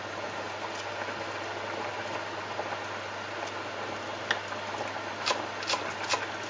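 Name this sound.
knife chopping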